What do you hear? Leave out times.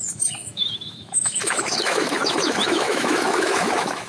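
Water splashing and dribbling off plastic toy vehicles being washed in a tub, with repeated bird chirps.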